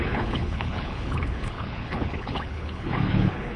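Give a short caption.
Wind and water noise around a sailboat.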